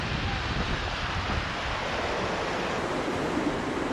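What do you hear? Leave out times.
Rushing whitewater of river rapids around a canoe running them.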